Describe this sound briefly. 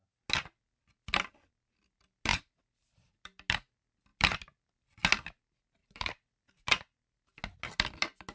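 Two wooden sticks struck against each other.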